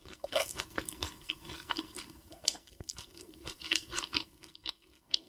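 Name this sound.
chewing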